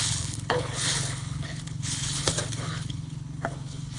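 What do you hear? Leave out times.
Snake pieces and vegetables sizzling in a steel wok over a wood fire.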